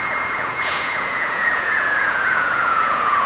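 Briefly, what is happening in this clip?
Fire engine siren switched on.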